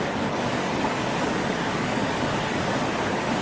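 Rushing stream water running steadily, a loud even hiss.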